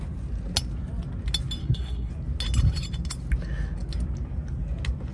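Scattered light metallic clicks and clinks of a small spring and metal mount parts being handled, as the spring is opened up and worked back into the mount's holder. The clicks come irregularly, some with a brief high ring, over a steady low rumble.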